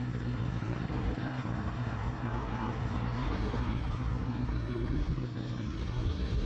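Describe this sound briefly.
Yamaha sport bike engine running, with wind rushing over the helmet-camera microphone.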